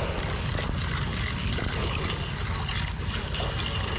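Spinning rod and reel being worked to bring in a hooked turtle: faint reel and handling clicks, one sharper click about two seconds in, over a low steady rumble.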